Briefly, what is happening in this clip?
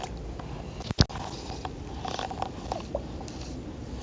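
Close handling noise: hands and clothing rustling and scraping while working fly line.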